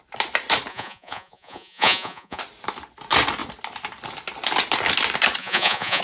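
Clear plastic bag around a graphics card crinkling and rustling as it is handled and pulled open, with two sharp snaps of the plastic about one and a half and three seconds in, and denser crackling near the end.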